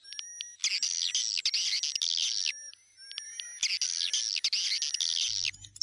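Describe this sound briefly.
Swiftlet lure call, a 'tarik senja' (dusk-pull) track made to draw swiftlets into a swiftlet house at dusk.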